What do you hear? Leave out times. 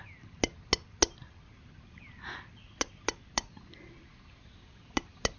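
Close-miked ASMR mouth sounds: crisp, wet tongue and lip clicks, scattered irregularly and often coming two or three in quick succession, with a few short breathy puffs between them.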